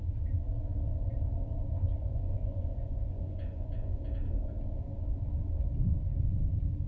lake Kertuoja, Lithuania, metallic structures
contact microphones recording drone on the metallic parts of the footbridge